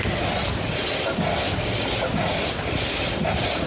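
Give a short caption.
Upright hand air pump being worked steadily to inflate a portable swimming pool.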